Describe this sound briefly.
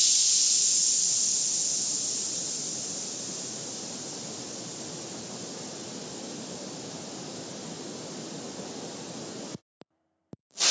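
Loud, steady static-like hiss that starts abruptly.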